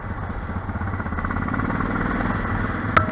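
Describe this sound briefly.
Armstrong MT500 single-cylinder trail motorcycle engine running steadily at low speed on a rough dirt track.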